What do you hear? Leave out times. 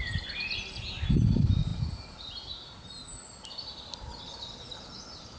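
Several birds singing at once, overlapping chirps and warbling phrases all through.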